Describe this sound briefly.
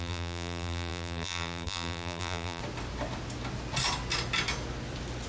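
Light metallic clicks and ticks of a T-handle hex wrench turning a rear-rack bolt at a bicycle dropout, the tool knocking on the bolt and rack.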